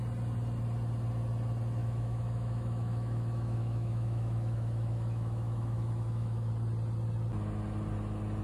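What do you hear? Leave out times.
Cessna 182's piston engine and propeller droning steadily in cruise flight, heard from inside the cabin.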